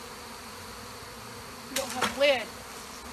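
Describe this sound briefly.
A swarm of honeybees buzzing steadily all around, with single bees gliding up and down in pitch as they fly close.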